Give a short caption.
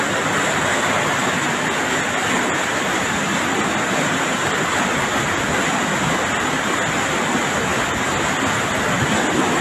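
Fast floodwater rushing through a street: a loud, steady rushing of turbulent water.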